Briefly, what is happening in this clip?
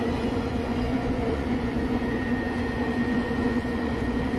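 Empty ore hopper wagons of a long freight train rolling past on steel wheels and rails: a steady, unbroken rolling rumble with a constant low hum running through it.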